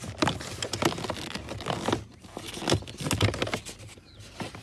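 Plastic lower steering column cover of an Infiniti Q50 being worked loose by hand: a series of irregular sharp clicks and knocks as its stubborn last clip is pulled free.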